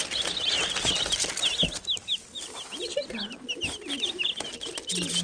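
A flock of young Wyandotte bantam chicks peeping nonstop, many short high peeps that slide downward in pitch, over the rustle of cardboard and straw as a hand reaches in among them.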